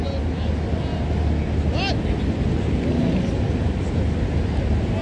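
Players' distant shouts and calls across an open field, including one sharp rising shout about one and a half seconds in, over a steady low rumble.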